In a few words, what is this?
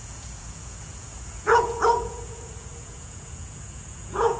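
dog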